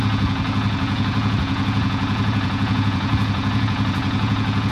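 2015 CFMOTO CFORCE 500's single-cylinder four-stroke engine idling steadily while warming up, with its radiator cooling fan not yet switched on.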